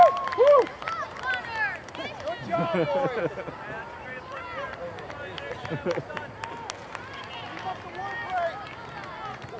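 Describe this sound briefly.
Several voices shouting across an outdoor soccer field, players and sideline spectators calling out.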